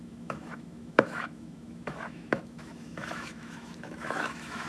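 Spatula stirring and scraping thick, wet slime of glue and activator in a plastic bowl, with a few sharp taps of the spatula against the bowl, the loudest about a second in. A faint steady hum runs underneath.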